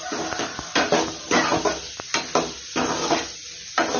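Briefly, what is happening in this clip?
Soya chunks sizzling in hot oil in a metal kadai while a metal slotted spatula stirs them, scraping and clinking against the pan many times at an irregular pace over a steady hiss of frying.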